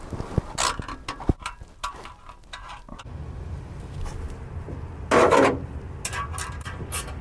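Hand tool, likely a ratchet, working the bolt of a band clamp on a stainless exhaust pipe under a car: scattered metallic clicks and scrapes, a louder scrape about five and a half seconds in, and a quick run of clicks near the end. A low steady hum comes in about halfway through.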